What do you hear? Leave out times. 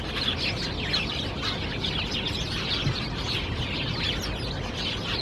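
A flock of house sparrows chirping together in a steady chorus of many short, overlapping chirps.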